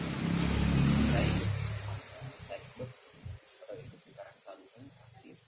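A motor vehicle engine running close by and revving, loudest about half a second in and dropping away suddenly just after one and a half seconds in.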